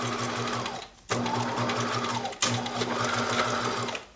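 Bernina electric sewing machine stitching a seam at a steady speed in short runs. It stops briefly about a second in, dips again just past halfway and restarts with a sharp click, then stops shortly before the end.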